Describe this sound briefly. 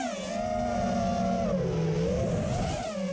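A 6S FPV quadcopter's brushless motors and propellers whine, the pitch swooping up and down with the throttle.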